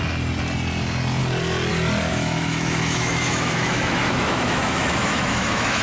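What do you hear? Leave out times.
Turbofan engines of twin-engine jet airliners on final approach and landing.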